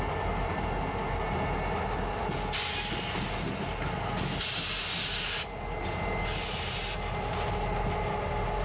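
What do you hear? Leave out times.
A pair of EMD SD50-2 diesel locomotives running as they pull a cut of tank cars slowly past: a steady low engine drone, with wheels squealing in thin high tones.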